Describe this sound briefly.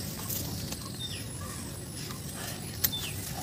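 Cooked banana-leaf wrapping crinkling and rustling as it is pulled open by hand, with a few faint clicks, over outdoor background hum.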